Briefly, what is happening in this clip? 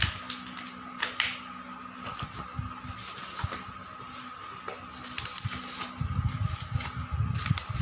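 Plastic packing wrap crinkling and rustling as it is pulled off the chrome legs of an office chair's five-star base. Scattered crackles come first.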